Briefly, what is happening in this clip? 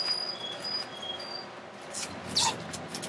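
Paper rustling and light taps of hands folding a white paper mailer and pressing it flat against a tabletop, in short irregular bursts of handling noise.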